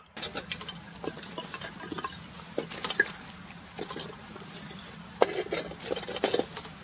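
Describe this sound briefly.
Hatchet splitting a thin softwood board into kindling.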